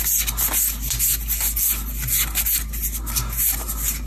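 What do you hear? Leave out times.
Magic: The Gathering trading cards being flipped through by hand, one at a time. The paper cards slide and rub against each other with a run of soft, irregular flicks.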